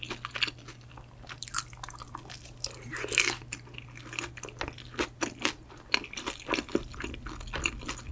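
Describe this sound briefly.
Close-miked eating: steady chewing with many small crunches and a few louder crunchy bites.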